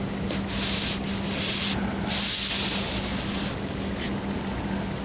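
Soft rubbing and brushing as hands handle a porcelain basket on a cloth-covered bench: three brief swishes in the first three seconds and a couple of light clicks, over a faint steady hum.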